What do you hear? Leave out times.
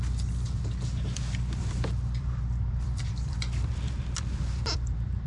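A steady low hum or rumble, with scattered light clicks and ticks from the fishing rod and reel being handled.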